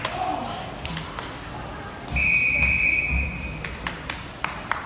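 Referee's long whistle: one steady, high note held for about a second and a half, the signal calling swimmers up onto the starting blocks. A few sharp taps follow near the end.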